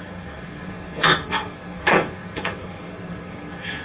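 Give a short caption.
Kitchen items being handled.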